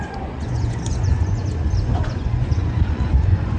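A quick flurry of high, short chirps from small birds about half a second in, over a steady low engine rumble.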